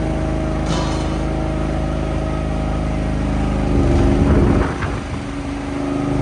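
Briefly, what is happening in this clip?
Motor of a small ride-on calf milk-feeding cart running steadily.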